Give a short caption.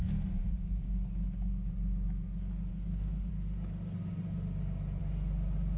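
Alfa Romeo GT 3.2's Busso V6 cold-started after standing ten months.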